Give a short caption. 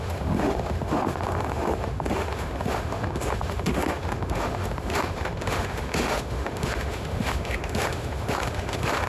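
Footsteps crunching in snow at a quick, steady walking pace, each step a short crisp crunch.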